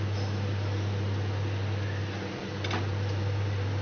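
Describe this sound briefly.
Butter sizzling on a hot iron tava as pav buns toast, with a metal spatula clinking and scraping against the pan several times.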